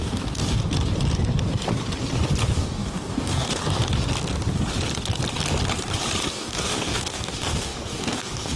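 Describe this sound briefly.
Strong wind buffeting the microphone, an irregular gusting rumble, with scattered light clicks and rustles.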